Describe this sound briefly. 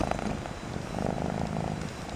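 Persian kitten purring, the purr swelling and easing with each breath.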